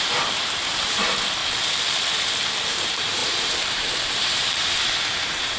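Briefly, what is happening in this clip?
Strips of steak sizzling steadily on a Blackstone flat-top griddle, an even frying hiss.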